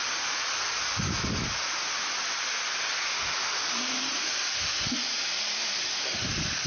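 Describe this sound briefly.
Six aluminium pressure cookers on gas burners whistling together: a loud, steady hiss of steam venting past their whistle weights.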